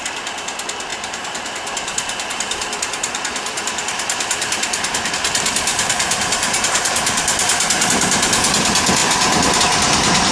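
Electric multiple unit train approaching and passing, growing steadily louder, with a rapid, even ticking and a low rumble building in the last few seconds.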